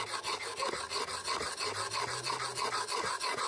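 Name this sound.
knife sharpening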